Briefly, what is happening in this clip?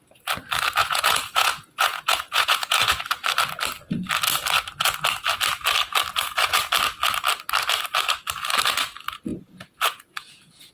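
QiYuan MS Pro 4x4 speed cube being turned fast: a rapid run of plastic clicks and scrapes as its layers turn while a parity algorithm is executed.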